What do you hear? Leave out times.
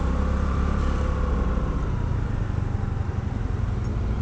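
Honda Activa scooter riding at speed on the highway: steady engine and road noise under heavy wind rumble on the microphone.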